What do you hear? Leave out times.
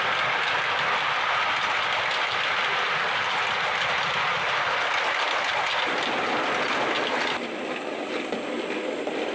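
Model railway train running along the track with a steady rolling rush of its wheels.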